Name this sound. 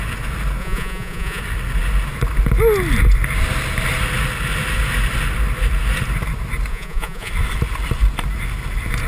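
skis on snow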